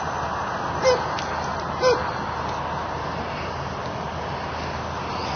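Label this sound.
animal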